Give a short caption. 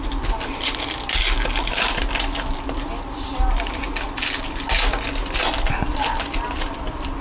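Foil trading-card pack wrappers torn open and crinkled by hand.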